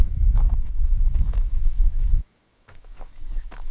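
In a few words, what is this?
sigh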